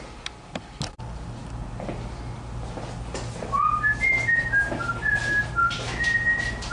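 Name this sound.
whistling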